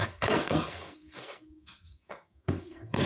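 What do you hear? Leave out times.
Large kitchen knife cutting a whole head of cabbage in half on a wooden cutting board: crunching of the crisp leaves as the blade goes through, with knocks on the board.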